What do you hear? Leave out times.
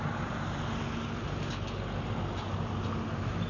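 Motor grader's diesel engine running steadily under load as its blade grades soil.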